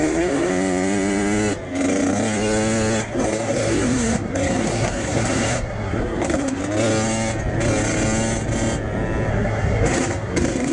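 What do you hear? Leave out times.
Dirt bike engine revving hard and easing off again and again, its pitch climbing in repeated rises with brief drops between them as the rider works the throttle and gears.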